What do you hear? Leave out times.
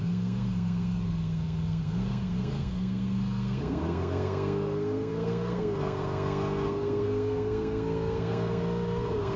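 Carbureted 357-cubic-inch Gen II LT1 small-block Chevy V8 running.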